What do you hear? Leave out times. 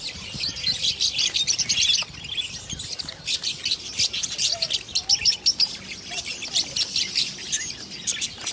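A crowded cage of budgerigars chirping and chattering, many birds at once in a dense, continuous twitter.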